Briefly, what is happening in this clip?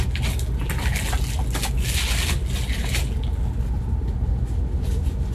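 Crinkling and rustling of the plastic wrapper as a sealed trading-card box is unwrapped and its cardboard lid handled. Short rustles and soft clicks come through.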